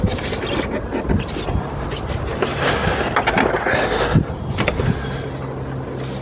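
Hands working among hoses and cable in a car's engine bay, making scattered clicks, knocks and rustles, with two sharp clicks about three seconds in. A faint low steady hum comes and goes underneath.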